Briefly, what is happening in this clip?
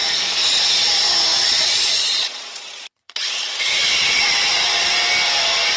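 Small cordless cut-off tool with an abrasive wheel grinding a notch into a steel bolt clamped in a vise: a steady high-pitched whine of wheel on metal.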